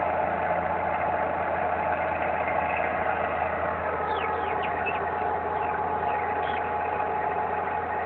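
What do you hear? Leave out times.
Massey Ferguson 650 HD tractor's diesel engine running steadily under ploughing load, faint with distance.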